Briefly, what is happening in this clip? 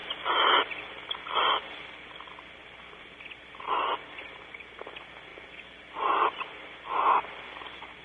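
Barn owls hissing in their nest cavity.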